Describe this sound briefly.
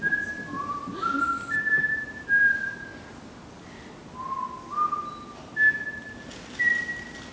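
A person whistling a slow tune in short, clear notes that step up and down.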